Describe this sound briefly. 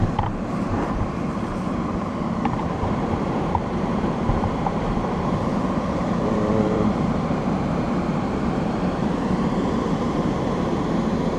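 Large exhaust fan mounted in a plastic box, running steadily.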